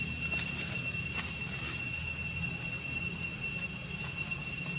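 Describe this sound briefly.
Steady high-pitched insect drone, as from cicadas, one unchanging whine over a low rumble, with a few faint short chirps.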